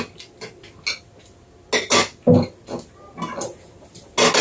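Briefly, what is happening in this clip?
Eating at a table: a few short, scattered clinks and scrapes of cutlery on a plate.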